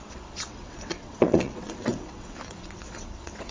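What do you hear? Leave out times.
Close-miked chewing and biting of a frosted cinnamon roll, with scattered sharp mouth clicks and smacks.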